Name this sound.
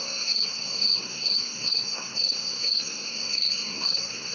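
cricket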